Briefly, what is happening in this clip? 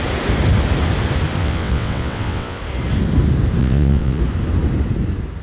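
Surf washing on a sandy beach, swelling and easing in long surges, with wind rumbling on the microphone.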